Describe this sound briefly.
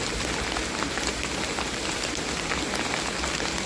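Steady light rain falling: a continuous hiss of drizzle with fine pattering of many small drops.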